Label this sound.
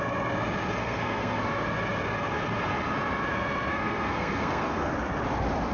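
siren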